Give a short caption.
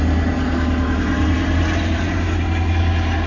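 Diesel-electric multiple unit (DEMU) train running past.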